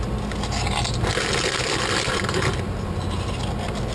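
Crunching of a thin, very crispy cracker being bitten and chewed close to the microphone, with a dense run of crackly crunches between about one and three seconds in.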